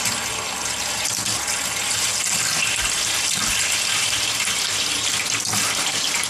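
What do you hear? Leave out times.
Thin stream of tap water running into a stainless steel kitchen sink, with irregular splashes as a cat paws at the stream.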